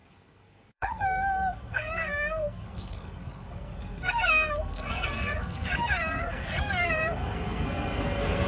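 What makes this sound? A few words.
child voice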